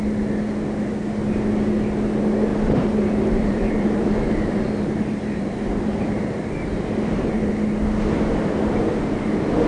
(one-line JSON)
{"title": "workum: bird sanctuary - the city, the country & me: observation platform", "date": "2013-06-25 16:11:00", "description": "wind-blown railing\nthe city, the country & me: june 25, 2013", "latitude": "52.97", "longitude": "5.41", "timezone": "Europe/Amsterdam"}